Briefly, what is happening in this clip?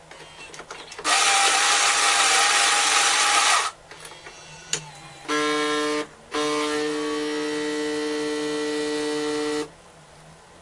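Philips 5400 automatic coffee machine at work while dispensing a drink.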